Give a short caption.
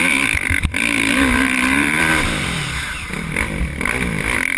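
Dirt bike engine revving up and down as it is ridden hard on a motocross trail, its pitch rising and falling through the gears. Sharp knocks come through from the bike over the bumps.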